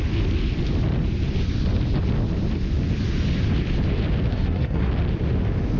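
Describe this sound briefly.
Steady low rumble of wind and road noise from a moving car, buffeting the microphone, with a lighter hiss above it.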